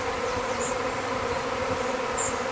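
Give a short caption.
A large cloud of honey bees flying around their hive, heard as a faint, steady buzzing hum; the beekeeper takes it for a virgin queen's mating flight.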